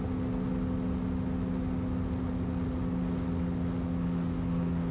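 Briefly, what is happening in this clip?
Airbus A319 cabin noise at a window seat over the wing during descent: a steady rush of airflow and jet engine drone.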